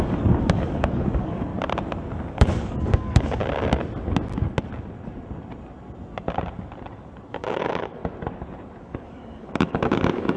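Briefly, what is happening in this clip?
Aerial firework shells bursting in a dense barrage of booms and crackles.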